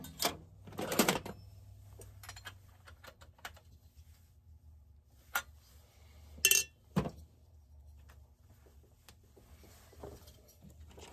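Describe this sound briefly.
Short metallic clinks and knocks of chainsaw parts being handled and fitted together during hand assembly of a Holzfforma 372XP chainsaw.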